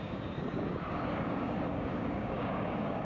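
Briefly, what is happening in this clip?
Boeing C-17 Globemaster III's four turbofan engines during a slow, low flypast: a continuous jet rush with a thin, steady high whine on top. The deep low rumble grows stronger in the later part while the whine fades out.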